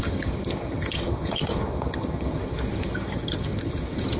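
Revolver being reloaded by hand: a scattering of small metallic clicks and clinks as cartridges are handled and pushed into the cylinder, over a steady low background noise.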